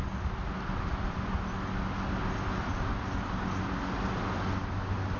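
A steady engine hum running without a break, with wind rumbling on the microphone.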